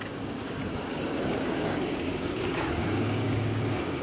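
Chevrolet Vortec 350 (5.7-litre) V8 running, growing louder over the first couple of seconds and then holding steady.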